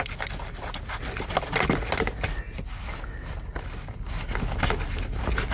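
Seat belt webbing being cut through at its floor anchor: irregular snips and short tearing rasps, the sharpest a pair about one and a half seconds in.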